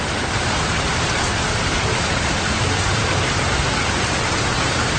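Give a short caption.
Steady rain falling, an even hiss of drops that neither builds nor fades.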